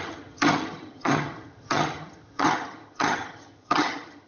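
Metal springform cake tin full of sponge batter knocked repeatedly on a countertop, eight sharp knocks about two-thirds of a second apart, each dying away quickly. The tapping settles the batter and knocks out air bubbles before baking.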